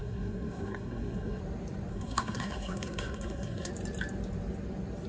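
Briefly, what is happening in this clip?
Tea poured from a stainless saucepan through a mesh cone strainer into a glass cup.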